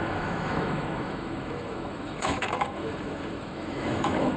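Spring-loaded desoldering pump (solder sucker) firing on a solder joint: one sharp snap about halfway through, followed by a few small clicks and rattles as it draws up the molten solder.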